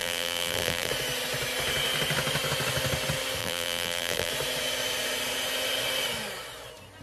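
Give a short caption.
Electric hand mixer running steadily, its beaters whirring through cake batter in a metal bowl.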